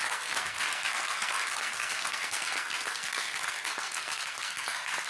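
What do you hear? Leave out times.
Audience applauding.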